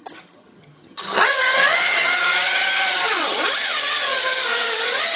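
Pneumatic cutoff tool with an abrasive disc starts about a second in and runs with a high whine while cutting into the metal casing of a Tesla high-voltage junction box. Its pitch sags as the disc bites, dips sharply about halfway through, then picks back up.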